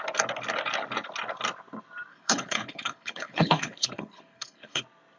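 A spoon stirring maida batter in a metal bowl, with irregular clicking and scraping of the spoon against the bowl, busy at first and sparser later, dying away near the end.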